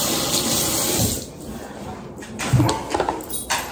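Kitchen tap running as an egg is rinsed under it, shut off about one and a half seconds in, followed by a few sharp knocks and clicks.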